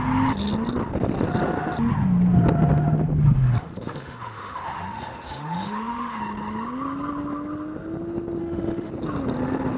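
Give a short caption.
Toyota Mark II sedan drifting, its engine revving up and falling back again and again while the tyres squeal through the slides. The sound changes abruptly several times, cutting between shots.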